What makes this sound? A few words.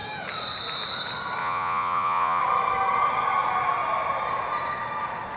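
whistle, crowd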